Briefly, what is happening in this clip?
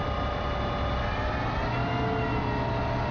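A tractor's diesel engine running steadily.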